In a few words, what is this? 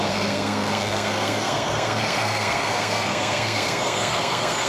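jet engine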